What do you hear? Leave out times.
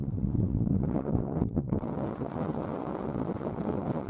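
Strong wind buffeting the camera microphone: a loud, uneven rumble that rises and falls with the gusts.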